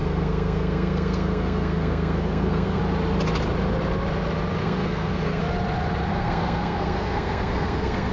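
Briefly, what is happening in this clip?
Single-cylinder Honda GX270 four-stroke engine of a Sodi RT10 kart running under load.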